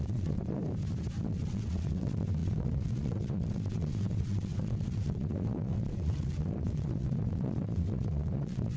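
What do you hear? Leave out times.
Wind buffeting the microphone: a loud, steady low rumble, with faint scattered clicks and splashes of water above it.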